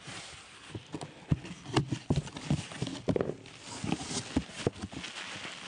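Cardboard box flaps being pulled open and bubble wrap being handled: irregular rustling and crinkling with scattered light knocks.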